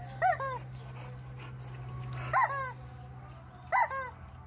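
Squeaky rubber chicken toy squawking four times, each squawk a rising-and-falling note followed by a shorter second note, one to two seconds apart.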